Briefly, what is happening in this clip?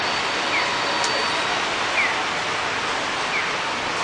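Steady outdoor background noise of a town at night.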